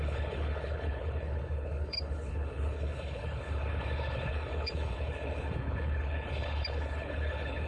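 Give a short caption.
Grain semi-truck's diesel engine running with a steady low rumble as the rig creeps along and stops.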